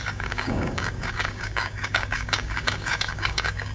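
Metal spoon stirring cornflour-and-water slurry in a small ceramic bowl, clinking and scraping against the bowl in quick, irregular ticks.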